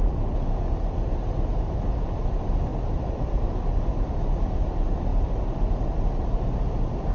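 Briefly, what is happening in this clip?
A steady low rumble with no distinct events in it.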